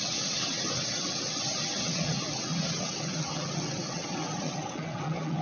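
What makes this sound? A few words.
frying food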